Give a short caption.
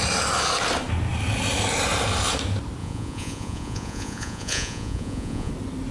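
Leather being rubbed and pressed by hand with scraping noises.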